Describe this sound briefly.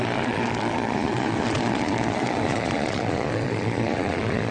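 Engines of a pack of small speedway sprint cars running together on a dirt track, a steady loud drone.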